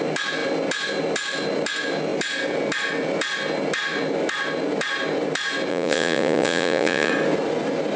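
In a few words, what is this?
hammer on anvil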